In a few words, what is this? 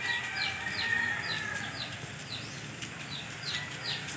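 rooster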